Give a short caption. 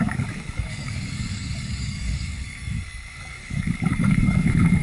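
Scuba diver's exhaled bubbles and regulator breathing, heard underwater through a camera housing.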